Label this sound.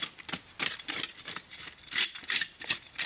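scraping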